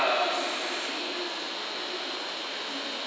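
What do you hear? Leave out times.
500 series Shinkansen pulling slowly into the platform.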